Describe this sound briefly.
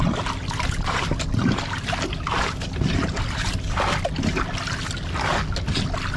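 Sea water sloshing and lapping against the hull and outrigger of a small outrigger boat, in irregular surges.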